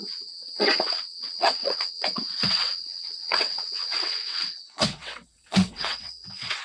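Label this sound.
insect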